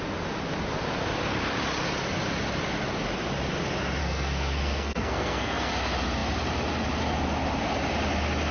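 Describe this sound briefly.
Busy highway traffic with heavy trucks and motorcycles passing: a steady rush of engine and tyre noise.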